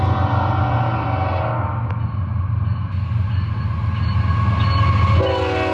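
Freight locomotive's air horn sounding two long blasts, one at the start and another beginning near the end, over the steady low rumble of the approaching diesel locomotive; the horn is sounded for a road grade crossing.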